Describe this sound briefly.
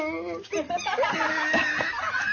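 People laughing.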